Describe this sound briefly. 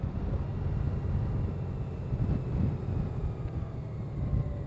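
Honda Gold Wing's flat-six engine running at low road speed with wind and road noise.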